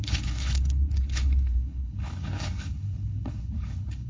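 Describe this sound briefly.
Insulated soft cooler bag being handled.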